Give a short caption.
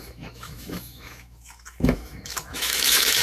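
Close-up eating sounds of a shawarma wrap: soft wet chewing clicks and small crunches.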